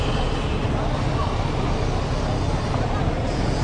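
Busy street traffic: small engines of motorcycles and an auto-rickshaw running in a steady low rumble, with people talking around them.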